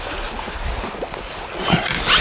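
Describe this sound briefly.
Water splashing and sloshing beside a canoe as a small hooked grayling is landed by hand. It comes in irregular bursts with a few sharp clicks and knocks.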